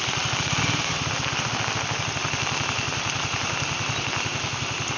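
A small motor scooter's engine idling close by with a fast, even putter, under steady rain.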